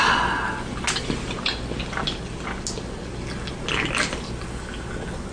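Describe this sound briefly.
Close-up mouth sounds of a person chewing a mouthful of burger: soft wet clicks and smacks.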